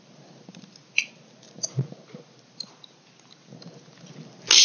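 Microphone handling noise while a handheld mic reaches the next questioner: scattered faint clicks and rustles, then one sharp knock near the end.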